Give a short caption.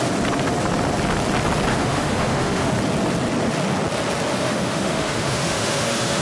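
Geprc Mark4 5-inch 6S FPV quadcopter's brushless motors and propellers whining steadily in flight, heard through its onboard camera, under heavy wind and prop-wash rush on the microphone. The whine holds a fairly level pitch with small wavers.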